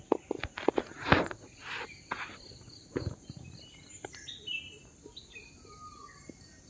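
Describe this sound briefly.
Birds giving short chirping calls over a steady high insect drone, in a tropical plantation.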